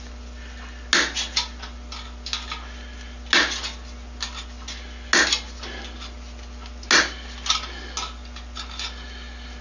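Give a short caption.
Steel wire rack being clipped to size and handled.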